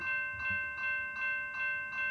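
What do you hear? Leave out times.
Level-crossing warning bell ringing in an even, pulsing rhythm throughout.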